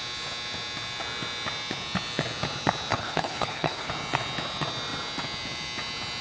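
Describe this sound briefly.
Running footfalls on a rubber indoor track.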